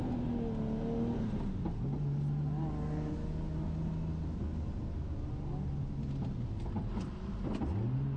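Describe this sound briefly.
Toyota JZX100 Mark II's engine heard from inside the cabin while drifting, its revs climbing and dropping over and over with the throttle, with a few sharp clicks along the way.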